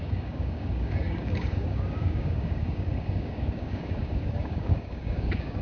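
Steady low rumble of wind on the microphone, with a sharp click near the end.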